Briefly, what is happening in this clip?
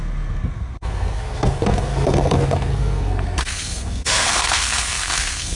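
Objects crushed under car tyres on asphalt.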